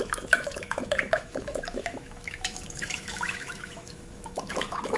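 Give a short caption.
Water poured from a drinking glass into a wide, empty non-stick pan, splashing and trickling on the pan's base.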